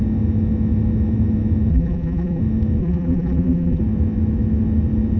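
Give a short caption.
Airbus A330-300's jet engines at climb power just after takeoff, heard from inside the cabin beside the wing: a loud, steady roar with a steady low hum running through it.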